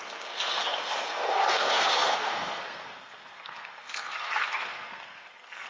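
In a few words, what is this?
ocean waves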